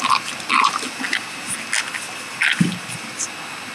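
A few small, scattered clicks and scrapes of metal e-cigarette parts being handled as a tank is worked into place on the mod.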